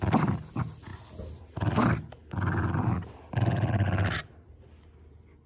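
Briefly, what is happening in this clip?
Shiba Inu growling in play while tugging on a toy: a string of short rumbling growls.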